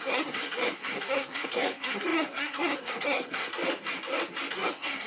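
Hand saw cutting a slice across a piece of dead wood, in steady back-and-forth strokes about two a second.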